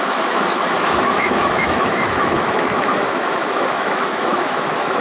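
Steady low outdoor noise, with a few faint, short high-pitched calls in the first half.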